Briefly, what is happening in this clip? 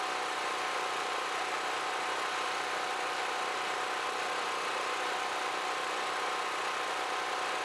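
Generator engine running steadily, a loud, unchanging drone with a few held tones through it.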